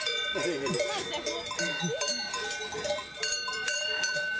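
Cowbells on grazing cattle clanking irregularly, each strike ringing on in a steady metallic tone, at a few different pitches.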